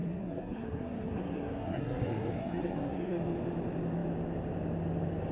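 Diesel train engine running with a steady low hum that grows slowly louder.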